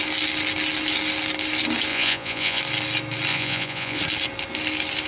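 Stick (MMA) welding arc crackling and spitting steadily as an electrode burns along a steel bar, fed by a small inverter welding machine, with a faint steady hum underneath. The rod is damp and had shed some of its flux coating; it has now burned past that stretch and runs smoothly.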